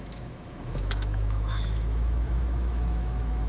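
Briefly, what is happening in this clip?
Car heard from inside the cabin: a soft hum with a few light clicks.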